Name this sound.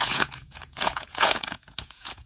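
card pack wrapper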